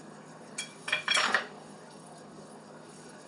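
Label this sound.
seasoning shaker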